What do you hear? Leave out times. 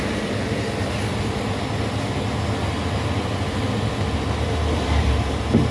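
Steady low rumble with a faint constant hum, typical of a stationary rail vehicle's running machinery heard from inside. A few brief knocks break through.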